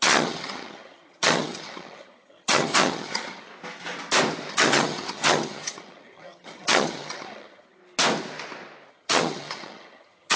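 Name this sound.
rifle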